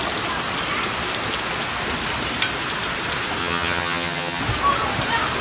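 Steady rain falling on the yard and roof, with scattered drops ticking close by. A brief thump about four and a half seconds in.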